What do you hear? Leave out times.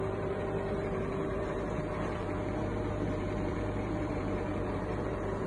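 A steady mechanical hum with a faint whining tone over it, like a fan or small motor running.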